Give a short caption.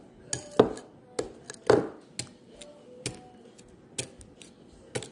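Metal fork clicking and scraping against a ceramic bowl as it works through a sticky mix of burnt chocolate and marshmallow.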